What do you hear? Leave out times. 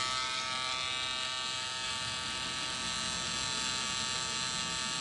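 Permanent-makeup pen machine running with a steady, even buzzing whine as its needle works over an eyebrow during removal of an old eyebrow tattoo.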